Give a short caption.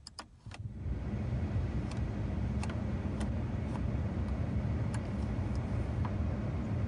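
Sharp clicks of the chrome slide levers on a 1980 Lincoln Continental Mark VI's climate control panel as they are moved.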